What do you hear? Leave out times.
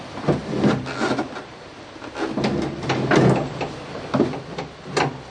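A series of sharp clicks and knocks from the parts of a ride-on mower being moved by hand, such as its deck height lever and access panels, with no engine running. They come in quick clusters early on.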